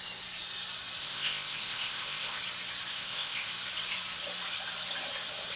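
Kitchen faucet turned on, cold water running into the sink in a steady stream.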